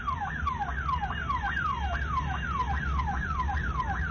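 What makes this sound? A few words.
siren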